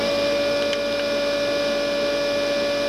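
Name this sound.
table saw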